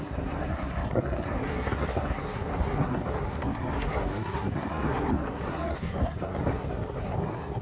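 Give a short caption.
Steady wind buffeting the microphone over water rushing and splashing along the hull of a Flicka 20 sailboat moving briskly under sail in a fresh breeze, with a few brief louder gusts or splashes.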